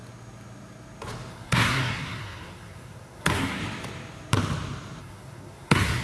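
Basketball bouncing on a hardwood gym floor: a faint knock, then five loud bounces at uneven intervals, each echoing through the gym.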